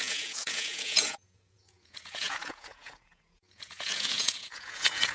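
Die-cast metal toy train rattling down a plastic ramp and along plastic toy track. There is a clatter for about a second and a half, then a second clatter from about three and a half seconds in, with sharp clicks as the train meets the plastic snow piece.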